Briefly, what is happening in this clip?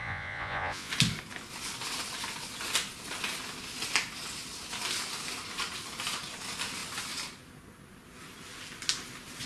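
A battery-powered Brio wooden toy train running along wooden track.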